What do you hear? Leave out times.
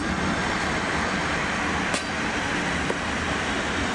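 Freight train rolling past behind an SBB Cargo electric locomotive.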